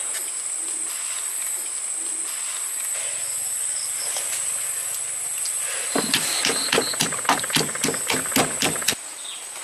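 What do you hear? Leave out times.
A steady high-pitched insect drone with a few faint knife clicks.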